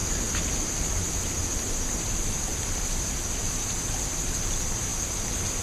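Water spouting out of a cracked concrete retaining wall and splashing down, a steady rush of running water: groundwater forced out after heavy typhoon rain.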